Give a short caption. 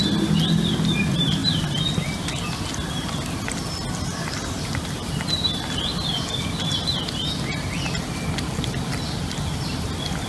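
Two cats licking and nibbling a peeled banana: faint wet licking and smacking clicks.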